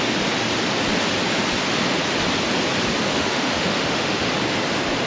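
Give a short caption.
Kadiyanlena Falls crashing steadily over its rock ledges, with white water rushing through the rocky cascades below.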